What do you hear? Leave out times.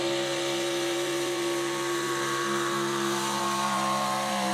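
Super stock gas pulling truck's engine running flat out under heavy load as it drags a weight-transfer sled.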